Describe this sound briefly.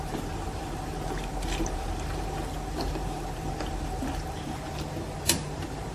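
Pomelo peel strips being stirred with chopsticks in liquid in a pot, over a steady low hum.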